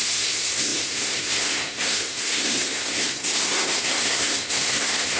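Aluminium foil crinkling and rustling as it is pressed into the bottom of a metal smoker box, with a few sharper crackles.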